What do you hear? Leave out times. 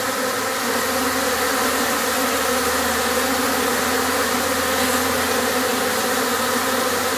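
Many honeybees buzzing as they fly in and out of and around a hive entrance: a steady hum from the busy colony bringing in pollen.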